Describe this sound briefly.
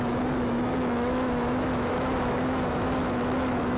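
Motor and propeller of an RC-flown Lidl throw glider running at a steady, slightly wavering pitch over loud wind rush, heard from the aircraft's onboard camera.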